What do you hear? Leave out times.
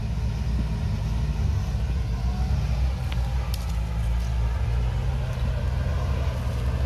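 Off-road vehicle's engine running steadily at low revs while it is manoeuvred.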